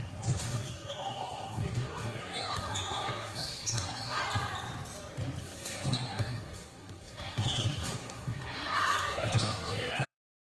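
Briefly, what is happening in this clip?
Floorball game in play: players' voices calling out and echoing in a large sports hall, with scattered knocks of sticks, ball and feet on the court.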